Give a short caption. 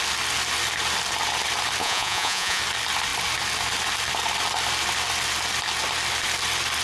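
Marinated skirt steak sizzling steadily in a hot cast-iron grill pan, a constant frying hiss with occasional small crackles.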